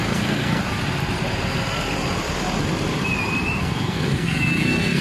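Engine and road noise of a vehicle driving along a town street, a steady low rumble that grows louder about four and a half seconds in.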